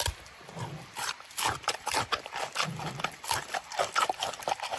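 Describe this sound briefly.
Giant panda eating pumpkin: moist chewing with frequent sharp crunches and clicks as it bites and munches the chunks.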